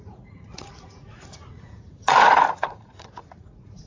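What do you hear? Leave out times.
A steel tool tapping on a rusty steel linkage lever of a small four-stroke engine.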